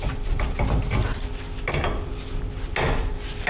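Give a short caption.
Scattered metal clinks, taps and short scrapes of hand tools on a garage door torsion spring's winding cone, as a steel winding bar is fitted and a wrench is set on the set screws before the spring tension is let off. A faint steady hum lies beneath.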